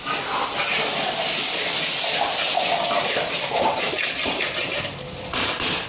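Steel ladle stirring and scraping a thick, simmering vegetable gravy in an aluminium kadai, over a steady hiss from the pan, with a few sharp knocks of metal on metal near the end.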